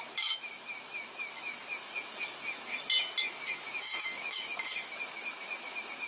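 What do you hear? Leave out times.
Steady chorus of night insects with a high pulsing trill.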